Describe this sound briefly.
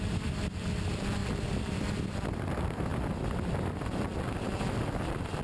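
Onboard sound of a GAUI multirotor drone in flight: the electric motors and propellers give a steady, droning hum, with wind rushing over the microphone.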